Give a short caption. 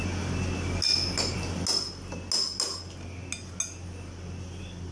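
Spoon clinking and tapping against a glass bowl while scooping lumpia filling: a scatter of sharp, light clinks, some with a short ring.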